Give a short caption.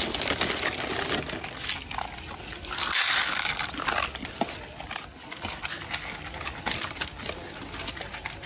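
Dogs eating dry kibble from plastic bowls: scattered crunching and small clicks.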